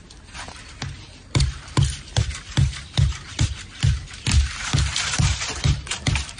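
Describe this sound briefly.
Footsteps and rustling through leafy woodland undergrowth, with twigs snapping, while a thin dry sapling pole is gathered.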